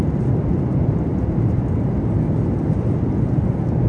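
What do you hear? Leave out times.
Steady low cabin rumble of a Boeing 737 MAX 9 airliner.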